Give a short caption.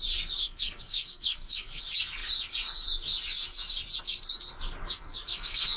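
A flock of sparrows chirping, with many rapid, overlapping short chirps that come in bursts separated by a few brief lulls.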